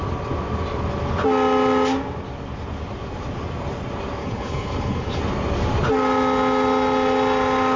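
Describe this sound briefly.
Locomotive air horn sounding a chord of several notes in six blasts.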